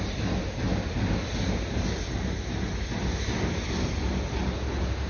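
Scania R500 tractor unit's 13-litre inline-six diesel idling steadily, with wind rumbling on the microphone.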